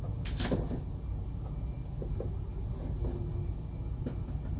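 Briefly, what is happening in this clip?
Steady low hum under a thin, steady high-pitched whine.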